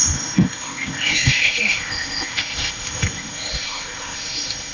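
Steady high-pitched trill of insects such as crickets, with a few soft knocks in the first two seconds.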